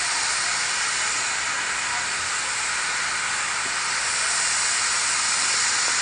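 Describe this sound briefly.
Narrow-gauge steam locomotive standing still, steam hissing steadily from a vent low on its side.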